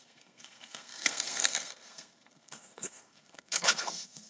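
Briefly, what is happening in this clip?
Mesh fabric and sheets being handled at a hand-fed roller machine, in a repeating cycle.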